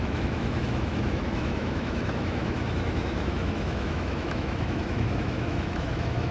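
Steady low engine rumble with a rushing wash of water, as of a vessel's diesel engines running at speed.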